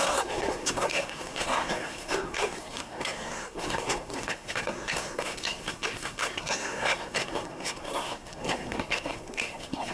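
Close-miked eating sounds at a table: noodles slurped and chewed, with many irregular light clicks of chopsticks on the plates.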